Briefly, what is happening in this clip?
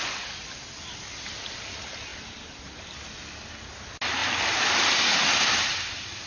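Small ocean waves washing onto a sandy beach.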